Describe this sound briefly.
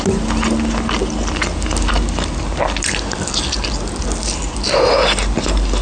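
Close-up eating sounds: biting and chewing meat off a piece of rotisserie chicken, with scattered sharp wet mouth clicks and smacks.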